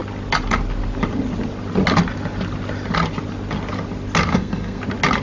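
A Lego carousel model turning: its plastic gear mechanism clicks irregularly, roughly once a second, over a steady low hum.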